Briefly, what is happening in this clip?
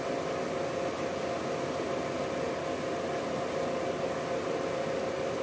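Motor-driven corn dehulling mill running steadily and loudly, a constant machine hum with a rushing noise as shelled corn kernels pour through its chute during the first, skin-removing stage of milling.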